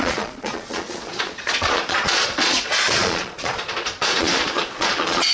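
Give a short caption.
Metal tools and parts clattering and knocking as they are shoved and moved aside.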